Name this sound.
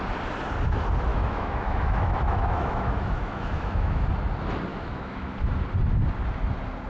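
vehicle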